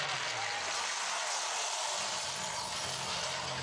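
Loud, dense wash of club sound from a live DJ set, recorded on a phone, hiss-like and without clear beats. A low steady tone comes in about three seconds in.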